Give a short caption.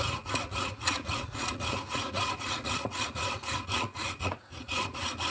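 Hacksaw cutting through the threaded steel shank of a sway bar link held in a vise, in quick, even back-and-forth strokes.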